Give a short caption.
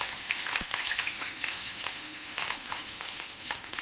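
A handful of fresh curry leaves crackling and sizzling in hot oil, stirred with a slotted spatula.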